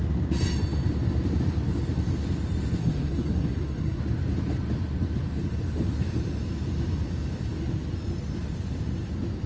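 Freight train rolling past: a steady low rumble from the diesel locomotives and then the tank cars on the rails, easing a little toward the end. A brief high wheel squeal comes about half a second in.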